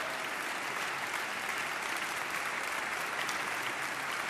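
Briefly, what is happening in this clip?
Audience applauding.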